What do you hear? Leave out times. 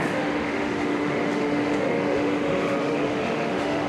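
Large-scale model diesel locomotive and its log wagons running past along the track, a steady rolling rumble with a constant low hum.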